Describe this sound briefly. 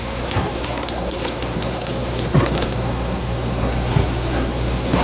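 Light plastic clicks and knocks from an upturned laptop's case being handled on a table.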